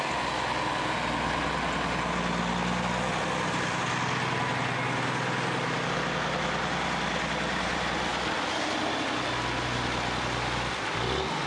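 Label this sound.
truck engine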